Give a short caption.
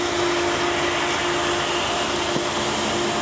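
A steady machine drone.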